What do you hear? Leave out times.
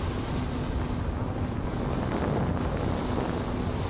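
Wind on the microphone and water rushing past a harbour ferry under way, with a faint steady engine hum underneath.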